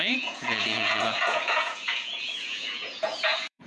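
Domestic chickens clucking, with a man's voice briefly in the first second. The sound cuts off suddenly just before the end.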